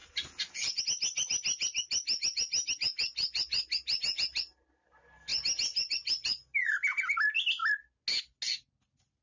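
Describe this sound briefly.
White-rumped shama singing: phrases of rich whistles that slide up and down, alternating with fast, high chattering trills.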